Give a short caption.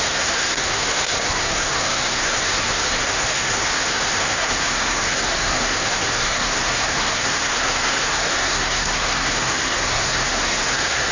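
Steady rain falling on a roof, with a few scattered drop ticks and a faint low hum underneath.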